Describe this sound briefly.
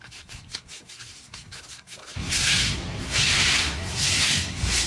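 Metal forks scraping and clicking against a steel plate as cooked tuna meat is pulled apart, faint.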